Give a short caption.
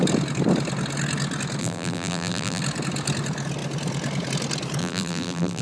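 North American T-6 Texan's nine-cylinder Pratt & Whitney R-1340 radial engine idling steadily on the ground.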